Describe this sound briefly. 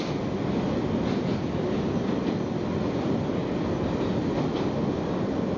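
Inside a JR East Joban Line passenger train running at speed: a steady rumble of wheels on the rails, with a few short clicks.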